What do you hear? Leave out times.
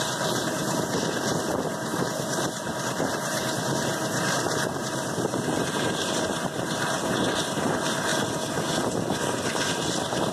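Passenger train coach running at speed, heard from its open door: a steady rush of wheel and rail noise and passing air, with a constant fast rattle.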